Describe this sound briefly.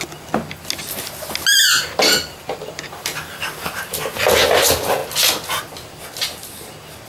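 English bulldog at play with its toys, making short dog sounds.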